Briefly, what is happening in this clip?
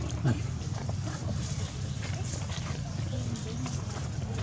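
Long-tailed macaques giving short, high squeals and screeches as they squabble.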